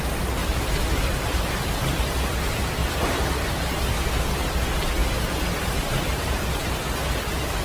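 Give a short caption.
Tall waterfall plunging into its plunge pool: a steady, unbroken rush of falling water.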